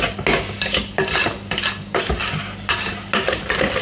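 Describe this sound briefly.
Wooden spoon beating thick sponge-cake batter in a glass mixing bowl: rapid, irregular knocks and scrapes of the spoon against the glass, over a steady low hum.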